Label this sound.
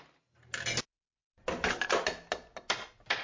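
coins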